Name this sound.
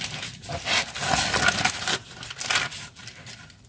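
aluminium foil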